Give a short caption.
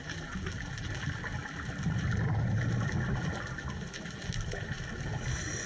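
A scuba diver breathing underwater, heard through the camera's housing.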